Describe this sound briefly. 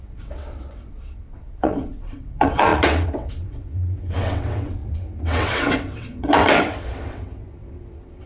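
Film-faced plywood pieces being handled and slid over a table saw's metal table: a string of scraping slides and knocks.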